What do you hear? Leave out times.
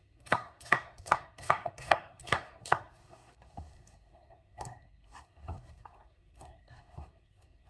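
Kitchen knife dicing cucumber on a plastic cutting board.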